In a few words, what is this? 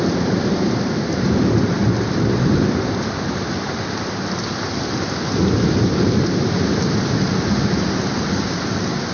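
rain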